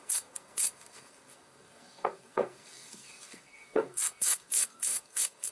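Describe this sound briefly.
Aerosol copper grease can sprayed in short puffs over brake caliper parts: two puffs.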